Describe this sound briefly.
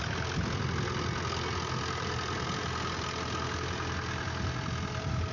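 Mahindra 475 DI tractor's four-cylinder diesel engine running steadily under load while pulling a disc harrow.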